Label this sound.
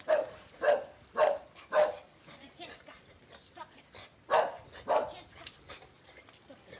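dog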